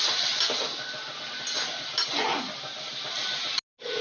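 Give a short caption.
Mixed vegetables sizzling in a hot aluminium karai while a metal spatula stirs and scrapes them against the pan, with several sharp scrapes and clinks.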